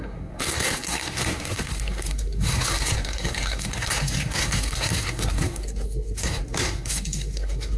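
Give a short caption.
Plastic grocery packaging crinkling and rustling as it is handled, including a bag of frozen Brussels sprouts. The crackle comes in two long stretches with a short pause between, broken by a couple of sharp clicks.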